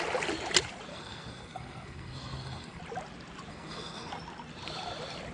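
Creek water running steadily over a shallow gravel bed, with a single sharp click about half a second in.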